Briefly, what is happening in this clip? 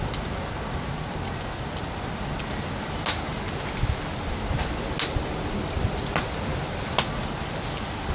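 Wood fire crackling in a steel fire ring, with scattered sharp pops as the burning wood splits.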